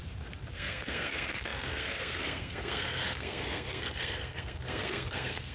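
Gloved hands scraping and pushing loose, dry soil into a planting hole around a young shrub's roots, an irregular gritty scratching and rustling, over a steady low rumble.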